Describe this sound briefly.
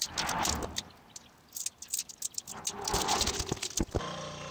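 Small tools and parts clicking and rattling in rapid, irregular handling on a workbench, with some scraping.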